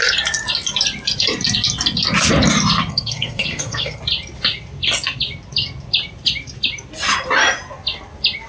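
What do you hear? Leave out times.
Hot oil sizzling and crackling in a wok as pieces of fried tofu are lifted out with a metal skimmer.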